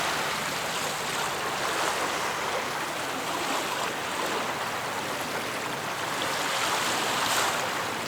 Soundscapes > Nature
Sea Recording X-Y
Zoom XYH-6 attached stereo X-Y microphone 120 degrees recording.
AMBIENCE, CALM, OUTDOOR, SEA